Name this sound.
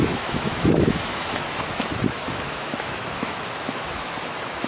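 wind noise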